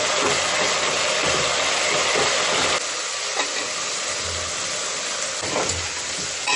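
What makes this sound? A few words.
frying food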